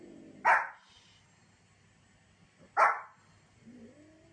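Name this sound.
dog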